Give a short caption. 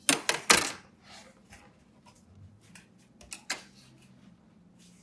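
Hard plastic pieces of a monitor sunshade hood clacking against a tabletop as they are handled and set down.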